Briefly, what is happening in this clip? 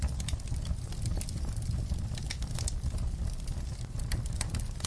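Wood fire burning in a fireplace, logs crackling: many sharp, irregular pops and snaps over a steady low rumble of the flames.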